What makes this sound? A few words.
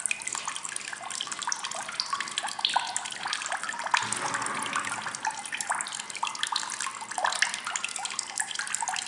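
pouring water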